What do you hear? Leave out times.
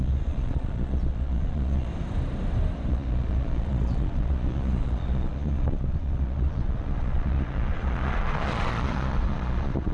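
Car driving slowly, with road noise and wind buffeting the microphone making a steady low rumble.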